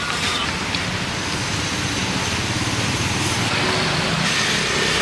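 Road traffic: motor vehicles going by, a steady rush that grows louder through the middle and drops back just before the end.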